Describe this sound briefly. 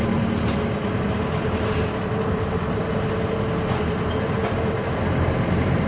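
Engine and road noise of a moving cab, heard from inside: a steady rumble with a faint engine hum that rises and falls in pitch a few times.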